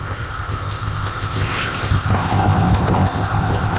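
Wind buffeting a handheld phone's microphone outdoors: an uneven low rumble that grows a little louder about halfway through.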